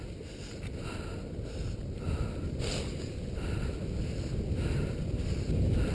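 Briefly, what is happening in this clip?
Wind rushing over the microphone.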